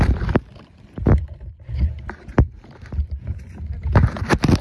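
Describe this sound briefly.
Clothing rubbing and brushing against a phone's microphone in loud, irregular bursts as the person scrambles through brush, with pauses between the bursts.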